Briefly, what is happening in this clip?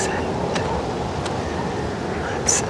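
Soft, scattered footsteps of boots scuffing and crunching on dry sandy, gravelly ground.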